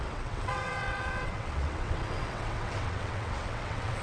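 City street traffic running steadily, with a car horn honking once, briefly, about a second in.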